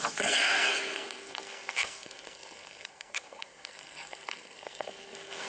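A Daewoo Matiz's rear hatch, slammed shut, dying away at the start, then a rustle and irregular footsteps and taps on dry leaves and debris. A faint steady hum runs underneath.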